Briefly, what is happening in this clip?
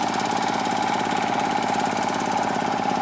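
Chinese D30 diesel engine of a water-channel trenching machine running steadily under load as the machine drives through the muddy field.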